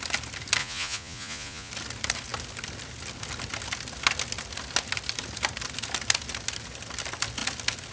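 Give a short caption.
Campfire crackling: a steady run of small irregular snaps and pops, with a few sharper cracks standing out.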